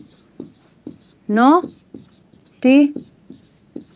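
Dry-erase marker writing on a whiteboard: a handful of short, soft scratchy strokes as a word is written out, broken by a woman's voice slowly sounding out two syllables, which are the loudest sounds.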